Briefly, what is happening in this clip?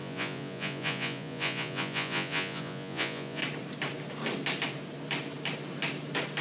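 Chalk writing on a chalkboard.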